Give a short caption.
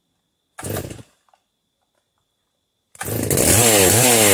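Chainsaw mounted in a homemade log mill: three brief bursts of sound.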